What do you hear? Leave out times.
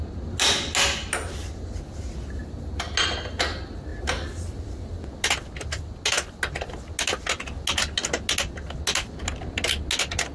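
Torque wrench clicking on the cylinder head bolts of a Briggs & Stratton riding-mower engine as they are tightened to 225 inch-pounds in a crisscross pattern. A few separate sharp clicks come first.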